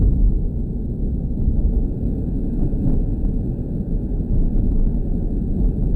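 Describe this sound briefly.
KiHa 40 diesel railcar under way, its engine and wheels on the rails heard from inside the car as a steady low rumble.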